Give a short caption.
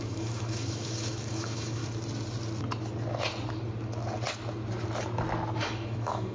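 Plastic cups, dome lids and a paper cup sleeve being handled on a counter: scattered taps, clicks and knocks over a steady low hum of café equipment.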